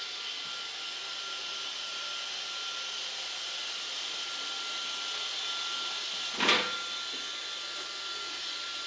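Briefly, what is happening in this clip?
Roomba robot vacuum running steadily, a whirring hiss with a thin steady whine.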